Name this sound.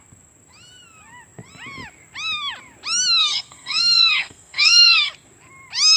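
kitten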